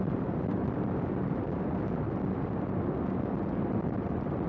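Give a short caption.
Honda CBR650R's inline-four engine running at a steady pitch while the motorcycle cruises, with steady riding noise over it and no revving.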